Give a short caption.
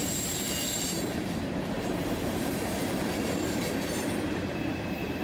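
Loaded freight cars rolling past on a curve: a steady rumble of steel wheels on rail.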